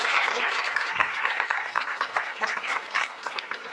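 Audience applauding, dense at first and thinning out to scattered claps near the end.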